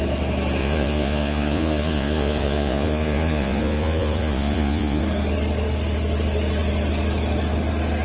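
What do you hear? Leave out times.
Large river passenger boat's engine running steadily: a low, even hum that holds unchanged.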